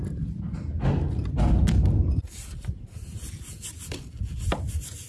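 Steel trowel scraping wet mortar out of a bucket and spreading it on a masonry chimney. A sharp knock comes about one and a half seconds in, then repeated scrapes in the second half.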